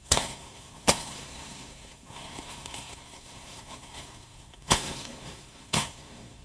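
Machete strikes on a banana plant, four sharp chops: two about a second apart near the start and two more a little after halfway. Dry banana leaves crackle and rustle between them.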